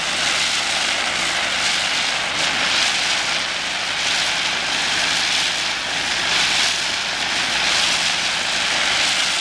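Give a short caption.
High-pressure water jet from a hydro blasting wand hissing loudly and steadily against pavement while it strips epoxy paint striping. The hiss swells and eases slightly as the wand is moved.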